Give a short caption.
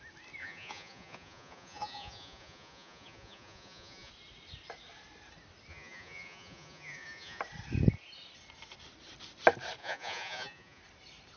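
Chickens clucking, with small birds chirping.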